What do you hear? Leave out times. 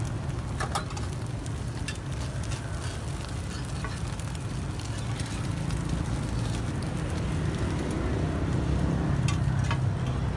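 Food sizzling in oil in a hot pan, with frequent sharp clinks and scrapes of a spatula being worked against the pan, over a steady low rumble.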